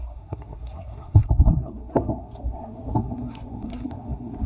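Live crawfish legs and claws scraping and clicking against the camera, heard as scattered sharp ticks. About one and a half seconds in there is a heavy low thump of the camera being knocked or moved. After that a low steady hum runs underneath.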